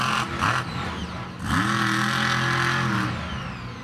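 The Instigator monster truck's engine revving hard: three quick rising blips, then held at high revs for about a second and a half before dropping off.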